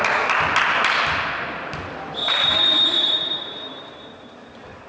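A few sharp claps or smacks with hall noise in the first second, then a referee's whistle: one steady high blast of about a second, near the middle, the usual signal for the server to serve.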